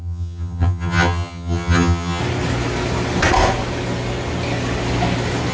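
A door knob clicking and a door being opened, with three sharp knocks, the last near the middle and the loudest. Once the door is open, a steady low hum comes in and holds, from the room's aquarium pumps and filters.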